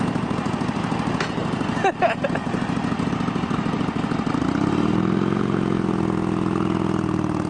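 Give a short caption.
Harley-Davidson 883 Iron's air-cooled V-twin running through a Screaming Eagle exhaust, mostly idling.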